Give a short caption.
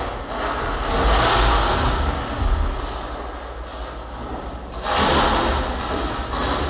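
Harsh noise from contact-miked chains and sheet metal, amplified into a dense, distorted wash of noise with a heavy low rumble.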